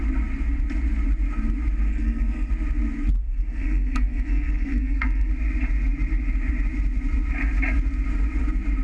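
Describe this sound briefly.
Wind buffeting the microphone of a camera mounted on a sailing catamaran's hull.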